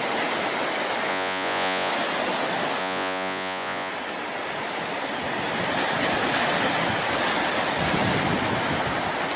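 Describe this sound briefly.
Pacific Ocean surf washing onto a beach: a steady rush of water that swells and eases slowly.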